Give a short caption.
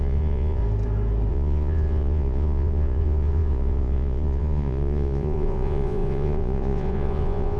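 Bobcat T650 compact track loader's diesel engine running under load, heard from inside the cab, with a steady whine over the engine.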